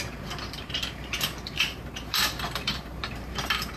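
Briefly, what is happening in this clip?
Kitchen clatter of bowls, containers and utensils being handled on a counter.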